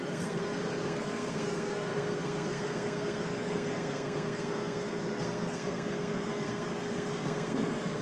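Steady drone of rooftop ventilation equipment, an even rush with a constant hum.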